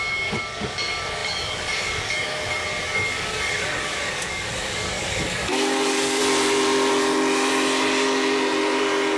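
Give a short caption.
Union Pacific Big Boy 4014's chime steam whistle blowing long chord blasts.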